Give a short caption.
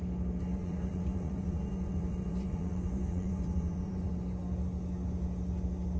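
Steady low drone of an airliner cabin, its engines and air systems running, with a constant low hum.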